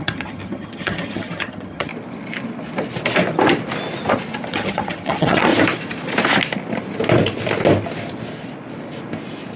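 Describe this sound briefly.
Sketchbook paper rustling and crackling as a large page is lifted, turned over and pressed flat.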